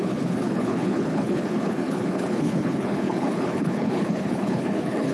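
Steady road noise from inside a car cruising on a highway: tyre rumble and engine hum with no change in speed.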